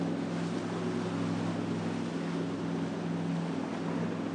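Motorboat engine running steadily at speed, a low even hum, over the rush and spray of water thrown up by the hull and its wake.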